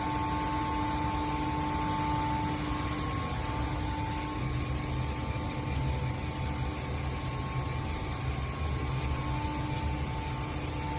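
Steady hum of HVAC plant machinery, chiller-system pumps, motors and air-handling ductwork, with a low rumble and two steady tones that fade out about three and a half seconds in and return near the end.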